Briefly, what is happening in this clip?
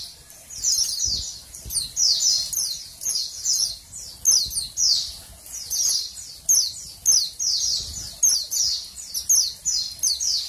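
Female white-eye (pleci) calling.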